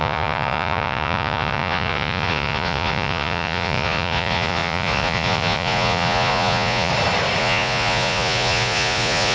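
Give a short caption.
Boeing 747-400 airliner's four turbofan engines running on final approach.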